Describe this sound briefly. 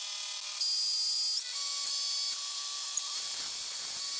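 CNC milling machine running a program.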